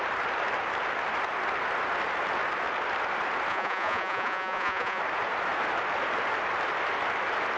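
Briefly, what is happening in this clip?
Audience applauding steadily and at length, a sustained ovation for a barbershop quartet.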